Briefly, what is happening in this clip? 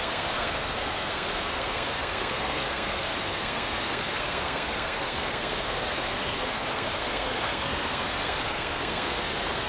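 Steady, even rush of flowing water from a forest stream and waterfall, unchanging throughout.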